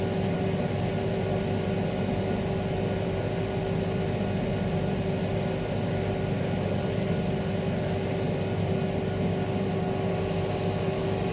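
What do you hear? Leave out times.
Steady interior noise inside a passenger car of a Queensland Rail EMU electric multiple unit: an even hum with several constant whine tones that hold their pitch, and a few faint clicks.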